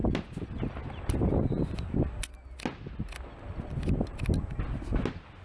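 Fireworks going off: a dozen or so sharp cracks and pops at irregular intervals, with low rumbling between them.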